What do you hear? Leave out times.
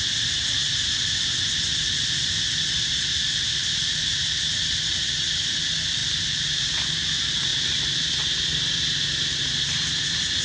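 Steady chorus of insects: a continuous high-pitched drone that holds unbroken throughout, over a faint low rumble.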